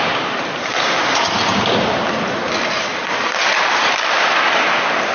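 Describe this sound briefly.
Ice hockey play: skate blades scraping across the ice, with sharp clacks of sticks and puck scattered throughout.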